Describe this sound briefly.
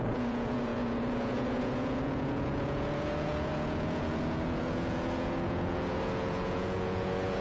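Open-wheel race car's engine heard onboard, its note falling as it slows for a corner.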